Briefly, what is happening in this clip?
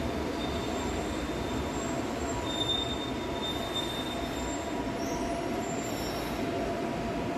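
Brasília Metro series 1000 electric train in an underground station.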